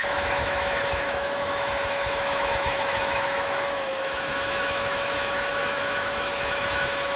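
Handheld electric drill running steadily with a ball-shaped bur, grinding and cleaning the metal surface of a Mitsubishi Pajero cylinder head to prepare a damaged spot for welding. The motor holds one steady pitch under a grinding hiss, dipping slightly about halfway through.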